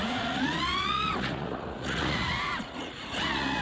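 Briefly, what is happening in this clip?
FPV freestyle quadcopter's brushless motors and propellers, a steady pitched whine that rises and falls with the throttle.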